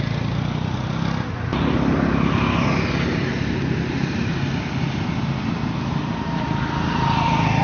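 A steady low motor drone, which changes abruptly about one and a half seconds in, with a thin whine near the end.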